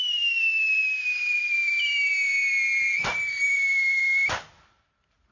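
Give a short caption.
Whistling firework rockets burning: a shrill whistle that slowly drops in pitch.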